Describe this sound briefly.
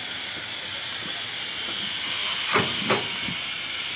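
Narrow-gauge steam locomotive standing and venting steam in a steady, high hiss.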